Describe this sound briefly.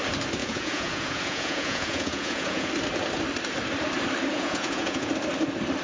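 Miniature railway train running along the track, heard from on board: a steady rumble and rattle of small wheels on the rails, with clickety-clack over the joints.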